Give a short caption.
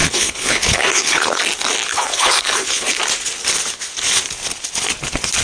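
Close-miked nitrile gloves being pulled on and worked over the hands, crinkling and crackling with many small irregular snaps.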